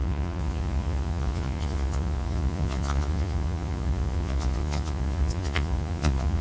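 Computer keyboard being typed on: irregularly spaced key clicks as a short shell command is entered, over a low steady hum.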